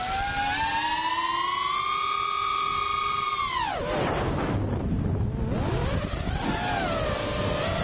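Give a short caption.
FPV racing quadcopter's brushless motors and propellers whining.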